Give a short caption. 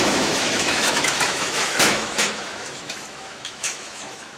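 Explosive device in a van detonating.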